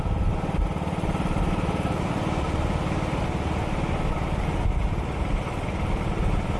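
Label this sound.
lawn mower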